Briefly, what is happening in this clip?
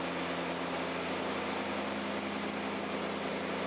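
Beechcraft Queen Air's twin piston engines and propellers heard from inside the cockpit during descent: a steady, even drone with a low hum of several held tones.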